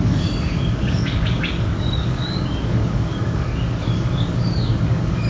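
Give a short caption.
Low rumble of a Boeing 737-800's CFM56 jet engines slowly fading as the airliner recedes after passing overhead, with small birds chirping and whistling throughout.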